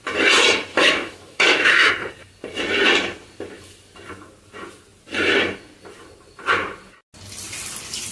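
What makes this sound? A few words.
spoon stirring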